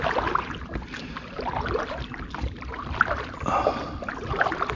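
Water splashing and trickling irregularly along the side of a moving inflatable boat.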